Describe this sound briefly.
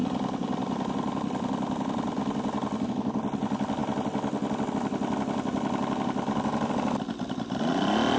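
Saito FG-19 R3 three-cylinder four-stroke gasoline radial engine in a model airplane, running steadily at idle through a custom exhaust collector.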